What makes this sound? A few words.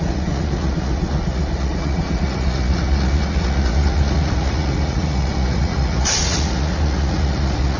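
diesel locomotive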